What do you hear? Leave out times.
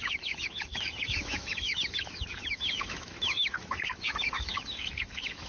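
A crowded flock of chickens clucking without pause while they jostle and peck at fruit held against the wire, with a dense stream of quick pecking taps under the calls.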